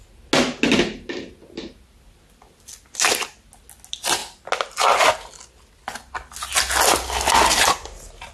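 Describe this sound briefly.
Hands squeezing, pressing and pulling beaded slime and clay in a plastic tub.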